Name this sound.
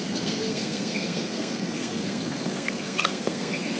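ambience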